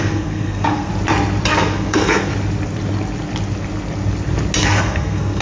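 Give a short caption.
A metal utensil stirring a thick pork-blood stew (dinuguan) in a nonstick frying pan, with irregular short clicks and scrapes against the pan over a steady low hum.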